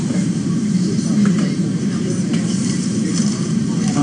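Steady low room hum with a few faint clicks and rustles.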